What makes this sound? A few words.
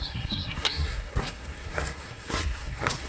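footsteps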